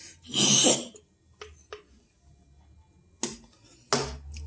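A short, breathy rush of noise about half a second in, then a few light clicks and knocks as things are handled at a table.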